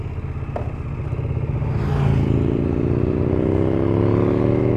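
KTM 1290 Super Duke GT's V-twin engine running at idle, with a click about half a second in, then pulling away, its revs climbing steadily from about one and a half seconds in.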